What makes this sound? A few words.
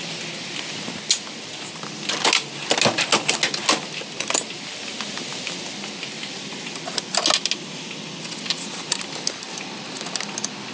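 metal lines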